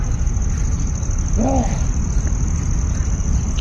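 Steady high-pitched insect trill over a low background rumble, with a faint distant voice about one and a half seconds in.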